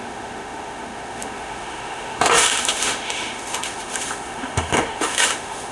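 Small hand tools, among them a pair of flush wire cutters, being handled and set down on a workbench: one sharp clack about two seconds in, then lighter clicks and rattles at irregular intervals.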